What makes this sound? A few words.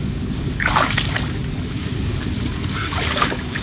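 rustling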